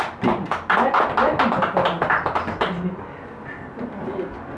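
A few people clapping in a small room for about three seconds, then stopping.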